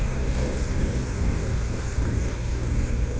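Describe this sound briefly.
Harley-Davidson Pan America's Revolution Max 1250 V-twin running at a steady low road speed on a dirt road, a constant rumble with a rush of wind and tyre noise over it.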